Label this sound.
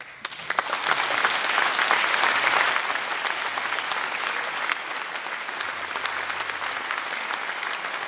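applause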